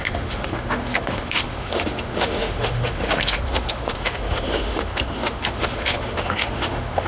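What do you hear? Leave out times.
Close-miked chewing of a person eating sausage and rice with the hands: many short wet smacks and clicks of the lips and mouth, packed closely together.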